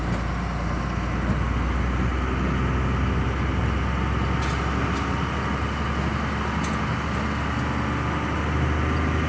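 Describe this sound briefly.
Truck's diesel engine running with road noise, heard from inside the cab while driving at a steady speed.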